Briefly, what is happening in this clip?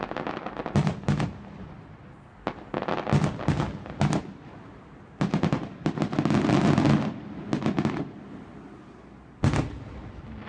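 Aerial firework shells bursting in an irregular string of sharp bangs, each trailing off in a rumble.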